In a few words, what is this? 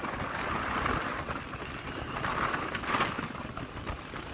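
wind noise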